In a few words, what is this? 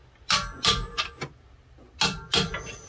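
ratchet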